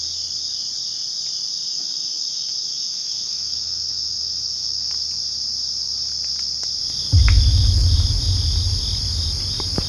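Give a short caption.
Crickets and other insects calling in a steady high-pitched chorus, with one trill pulsing rapidly.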